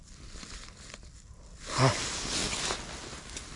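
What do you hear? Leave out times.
Low wind rumble on the microphone and rustling of dry reeds and clothing as a chub is released back into the river.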